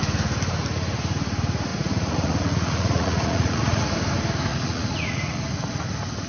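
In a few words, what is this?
vehicle engine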